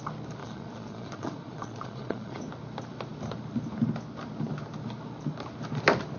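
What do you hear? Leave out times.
Kittens scampering and wrestling on a wooden floor and cat trees.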